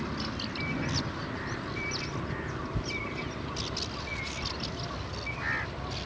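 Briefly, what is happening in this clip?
Birds calling.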